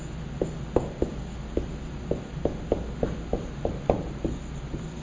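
Someone writing: a run of light, uneven taps and clicks, about three a second.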